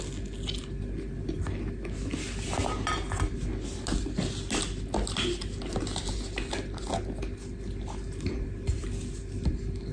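A person eating a brioche close to the microphone: quiet chewing with irregular soft crackles from the flaky pastry, a few louder ones near the middle.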